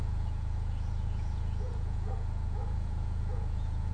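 A dog barks four short times in the second half, over the steady low rumble of an idling vehicle engine.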